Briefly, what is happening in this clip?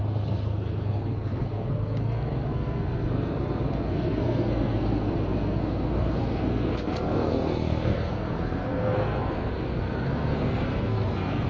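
A motor running steadily: a low, even drone with a rushing, wind-like noise over it.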